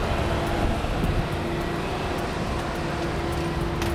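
Loud, steady drone of airliner and ground-support machinery on an airport apron, with a constant whine running through it. A few sharp clacks near the end come from footsteps on the metal boarding stairs.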